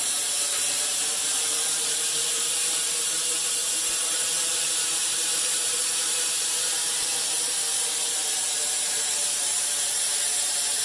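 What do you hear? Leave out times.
CNC plasma cutter torch cutting through steel pipe: a loud, steady hiss with a whining tone that slowly wavers in pitch.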